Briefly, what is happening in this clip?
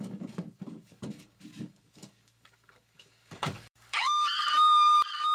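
Knocks and rattles of an old trunk being handled.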